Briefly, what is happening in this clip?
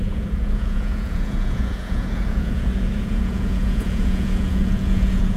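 Car engine and tyre noise on a wet road, heard from inside the cabin while driving. The engine hum is steady.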